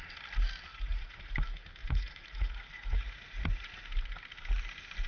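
Footsteps on grass heard through a body-worn action camera as low thumps about twice a second, with gear rattling at each step. Three sharp clicks come near the middle.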